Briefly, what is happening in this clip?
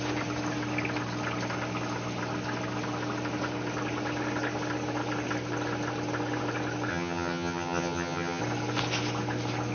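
Saltwater reef aquarium's circulation: water running and splashing steadily over a steady pump hum.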